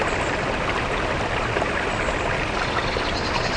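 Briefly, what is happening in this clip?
Tiered garden fountain's water splashing steadily into its basin.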